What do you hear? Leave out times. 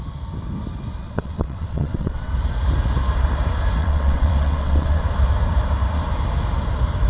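Jet airliner's engines spooling up on the runway.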